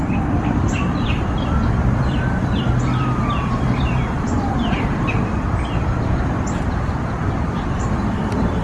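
Small songbirds chirping over and over in short, quick notes above a steady low outdoor rumble. A faint tone slowly rises and falls in pitch during the first half.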